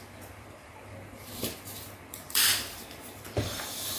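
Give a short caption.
A thin plastic bag rustling and crinkling as it is handled and rice is pulled out of it.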